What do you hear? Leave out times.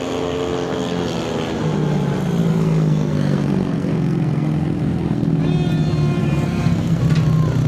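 Speedway bikes racing, their 500cc single-cylinder methanol-burning engines revving and easing off through the bends, several engine pitches rising and falling over one another.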